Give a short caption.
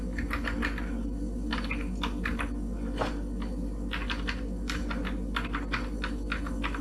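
Computer keyboard typing in short runs of key clicks with pauses between them.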